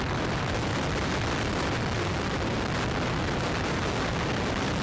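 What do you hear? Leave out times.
Steady wind and road noise at motorway speed, with wind buffeting the microphone of a camera riding on a moving vehicle.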